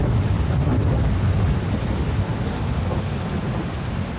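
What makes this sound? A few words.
thunderstorm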